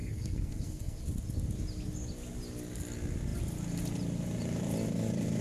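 A small engine comes in about halfway through, running steadily and growing louder, over a low rumble. Faint short high chirps repeat throughout.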